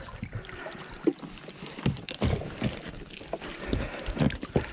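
Water splashing and irregular knocks and rustles as a hooked asp is scooped into a landing net and lifted into an inflatable boat.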